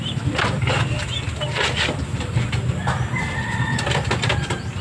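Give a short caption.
Racing pigeons fluttering their wings in a bamboo loft.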